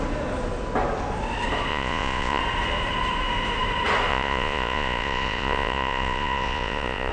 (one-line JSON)
{"title": "Western train station, Zachodnia, Poznan - sliding doors", "date": "2020-03-18 06:33:00", "description": "underpass at the western train station in Poznan. the stairs to the station are separated by heavy, glass sliding doors which make lamenting sound when opening and closing. the knocking sound towards the end is an escalator. it's early in the morning, a few people passing by. train announcements diffused in the long corridor. (roland r-07)", "latitude": "52.40", "longitude": "16.91", "altitude": "79", "timezone": "Europe/Warsaw"}